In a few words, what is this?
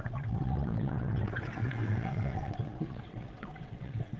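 scuba bubbles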